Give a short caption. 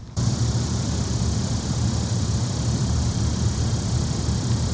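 Outdoor background noise.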